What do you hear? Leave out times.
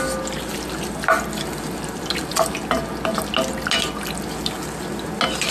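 A wooden spoon stirring green beans in their liquid in an enameled pot.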